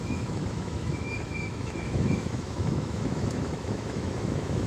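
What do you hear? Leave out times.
Motorcycle running while being ridden, its engine mixed with wind and road noise.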